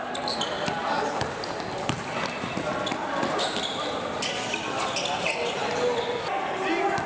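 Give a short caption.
A basketball bouncing on a hard court during live play, with many short thuds, amid the shouts and calls of players and people courtside.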